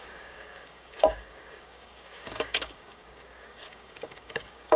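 Fixed-blade knife cutting into a wooden stick while carving a notch: a few sharp clicks and snaps as the blade bites and chips of wood pop out, one about a second in, a couple around the middle, and the loudest near the end.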